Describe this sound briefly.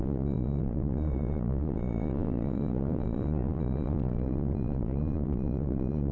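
Wind rushing over the microphone of a paraglider in flight.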